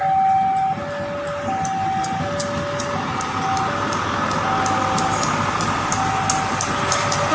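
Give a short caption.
Level-crossing warning alarm sounding a steady two-tone ding-dong, alternating a lower and a higher tone, while a multiple-unit train approaches and passes.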